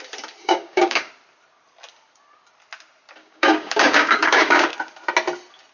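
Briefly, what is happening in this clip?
Tins of tuna clinking and clattering against each other and against a clear plastic storage canister as they are dropped in and stacked.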